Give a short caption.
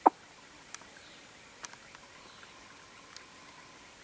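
Forest insects buzzing steadily at a high pitch, with irregular sharp clicks and taps scattered through.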